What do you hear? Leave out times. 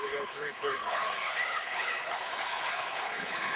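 Live basketball game sound on a hardwood gym court: a ball bouncing, sneakers squeaking in many short, sharp bursts, and voices of players and spectators.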